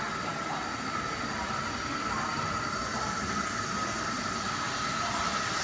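Doosan Puma TT1800SY CNC turning centre running a cut, coolant spraying inside its enclosure: a steady machine noise with a high, even whine. It cuts off suddenly near the end.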